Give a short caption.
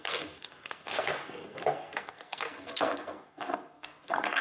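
Hard plastic parts of a small aquarium protein skimmer handled and pulled apart on a wooden tabletop: irregular clicks, knocks and scrapes as the hose and pump are worked loose from the clear body.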